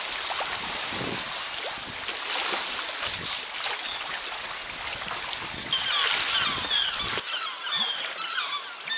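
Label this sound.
seabirds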